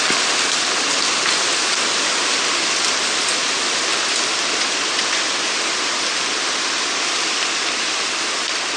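A steady high hiss of outdoor background noise in woodland, with a few faint ticks scattered through it.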